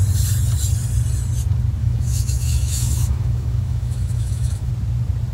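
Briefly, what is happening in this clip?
Felt-tip marker tip scratching across paper as an outline is drawn, in three spells of strokes, the last one fainter and short, over a steady low hum.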